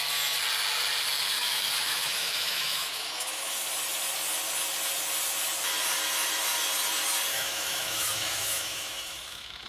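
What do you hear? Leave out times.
Angle grinder grinding a rough cast-iron vise casting: a steady high abrasive hiss over the motor's whine.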